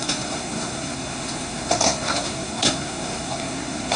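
A handful of small, sharp metallic clicks and taps as wire leads are fastened to the spring terminals of a 6-volt lantern battery, the clearest about two and three seconds in.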